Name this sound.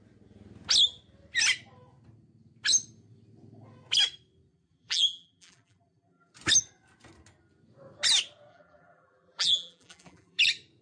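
myna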